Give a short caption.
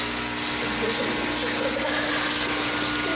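Room tone of a large hall with a steady low hum throughout.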